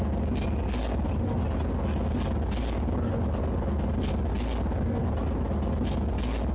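Loud techno played live over a club sound system: a heavy, steady bass with short, hi-hat-like ticks repeating in a regular rhythm.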